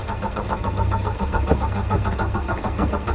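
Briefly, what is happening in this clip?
Volvo PV 544's four-cylinder engine idling, heard from inside the cabin: a steady low hum with a fast, even ticking over it.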